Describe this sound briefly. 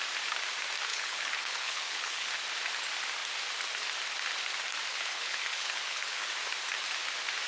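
Water drops pattering steadily on forest leaves after rain, with scattered sharper single drips.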